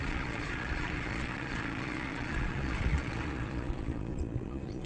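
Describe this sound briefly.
Small boat underway on the water.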